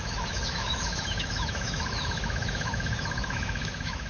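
Bush ambience: several birds calling with short chirps and whistles over an insect's steady, rapidly pulsing trill, with a low rumble underneath. The trill stops near the end as the sound fades out.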